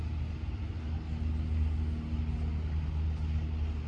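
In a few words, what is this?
background rumble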